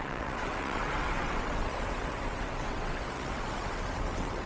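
City street traffic noise with a steady low rumble. A vehicle passes about a second in, swelling louder for a couple of seconds.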